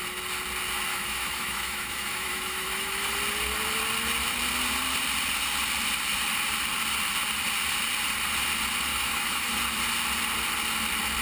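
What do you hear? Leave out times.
Motorcycle engine running at steady cruising revs under heavy wind rush.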